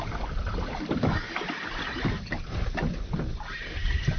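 Wind buffeting the microphone over water lapping against the hull of a small fishing boat at sea, with a few faint clicks.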